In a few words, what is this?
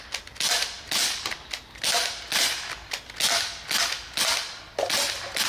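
BB gun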